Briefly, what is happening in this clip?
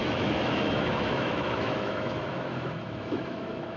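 Small two-stroke outboard motor running at full throttle.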